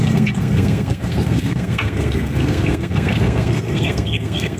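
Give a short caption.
Battered tofu fritters frying in a wok of hot oil, a continuous sizzle with scattered crackling pops, over a high-pressure gas stove that adds a steady low roar.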